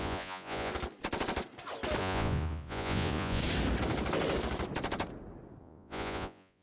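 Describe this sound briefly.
Gunfire from rifles and automatic weapons. A few single shots come first.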